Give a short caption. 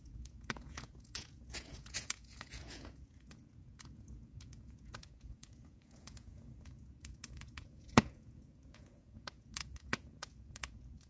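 Wood fire crackling: a constant scatter of small irregular pops and snaps from burning logs.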